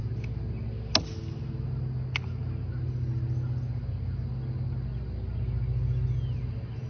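Fishing reel being cranked steadily through a lure retrieve, a low whirring with a fast flutter. There is a sharp click about a second in and a fainter one just under two and a half seconds in, and small birds chirp faintly.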